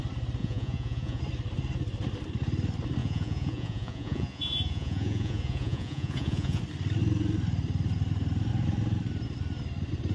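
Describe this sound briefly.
Bajaj Avenger 220 Street's single-cylinder engine running steadily while the motorcycle rides over a rough, rocky track.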